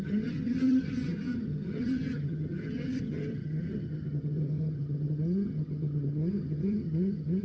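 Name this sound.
snowmobile engine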